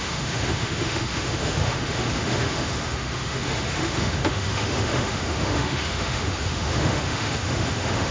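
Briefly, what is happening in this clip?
Cordless drill spinning a flexible rotary brush rod inside a badly clogged dryer vent duct, the rod rattling and scraping in the duct, with a steady rushing noise and a few small knocks.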